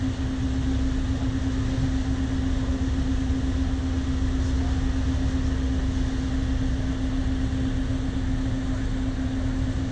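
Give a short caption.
A water taxi's engine running steadily underway, a constant one-pitch hum over a low rumble, with wind and water noise on deck.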